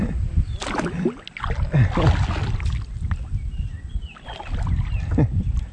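A small hooked chucumite (little snook) splashing and thrashing at the water surface several times, over a steady low rumble on the microphone.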